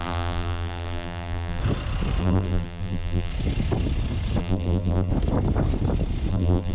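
Ford Transit van's engine idling steadily, a loud low rumble, with irregular crackles over it.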